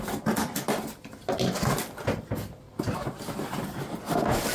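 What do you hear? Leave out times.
A pet cat meowing, over the rustle and knocks of a cardboard box being slit open and handled.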